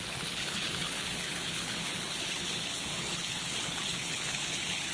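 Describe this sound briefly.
Jets of a plaza fountain splashing steadily into their shallow pool.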